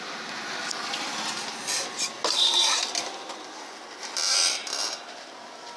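Handling noises at an induction cooker's plastic housing: a couple of sharp clicks and short scraping, rustling bursts over a steady hiss.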